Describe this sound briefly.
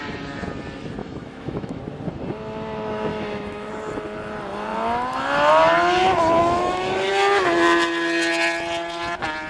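Superbike racing motorcycles accelerating away from pit exit one after another, engines revving up through the gears: the pitch climbs and drops back at each upshift, several times over.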